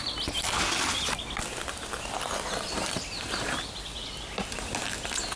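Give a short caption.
Birch bark being pried and peeled away from the trunk, with a run of dry crackling, snapping and rustling as the sheet comes loose and is worked around the tree.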